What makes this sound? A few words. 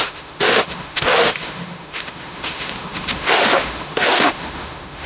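scrubbing brush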